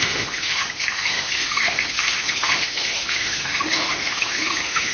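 Kitchen tap running steadily onto herring in a metal bowl in a stainless steel sink, the water splashing as the fish are rubbed clean by hand.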